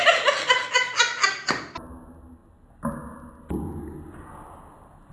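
A woman laughing in a quick high-pitched run, then, after a short pause, two sudden sounds that each ring and fade.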